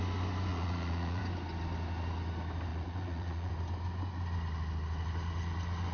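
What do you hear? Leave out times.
Heavy machinery's diesel engine running at a steady speed.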